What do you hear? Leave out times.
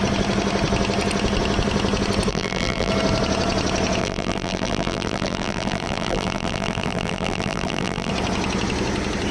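10 HP piston air compressor running steadily after a cylinder-head service, with a low hum under it. One head had not been drawing air and the compressor was making too little air; its sound has changed now that it draws properly.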